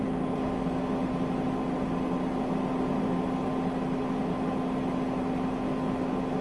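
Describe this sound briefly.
A steady low hum with a fainter higher tone over an even hiss, unchanging throughout, with no dolphin clicks or whistles and no splashing.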